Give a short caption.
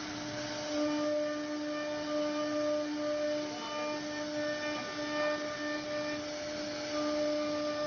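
CNC router spindle running with a steady whine as its bit carves relief patterns into a wooden door panel, over a hiss of cutting.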